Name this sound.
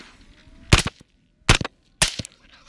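rifle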